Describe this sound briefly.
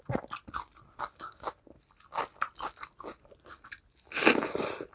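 Close-miked eating by hand: steady chewing and wet mouth clicks, with fingers working rice and curry, and four louder crunchy bites spread through.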